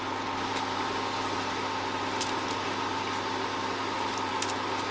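Masala water boiling in a biryani pot on the stove: a steady bubbling hiss over a low steady hum, with a few faint clicks near the end.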